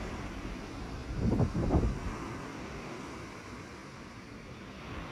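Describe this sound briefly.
Wind rumbling on the microphone over the steady hiss of surf breaking on the beach.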